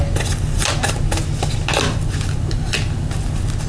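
A tarot deck being shuffled by hand: soft card-on-card rustling with three sharper snaps about a second apart.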